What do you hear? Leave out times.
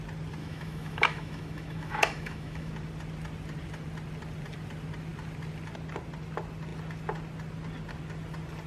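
Electric sandwich maker heating with its lid closed, its clockwork dial timer ticking over a steady low hum. A handful of sharp clicks stand out.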